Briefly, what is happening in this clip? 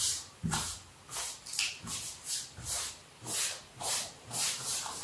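Paintbrush bristles swishing back and forth over a wooden headboard panel, brushing on a wet, watered-down grey paint wash.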